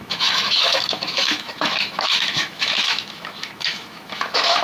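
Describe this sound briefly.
Cardboard phone box and its paper insert being handled, with irregular rustling, scraping and light knocks as the charger and cable are taken out.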